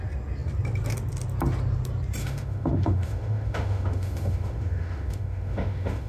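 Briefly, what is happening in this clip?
Irregular knocks and clicks from cookware and utensils being handled, with a few sharper knocks among quieter taps over a low steady hum.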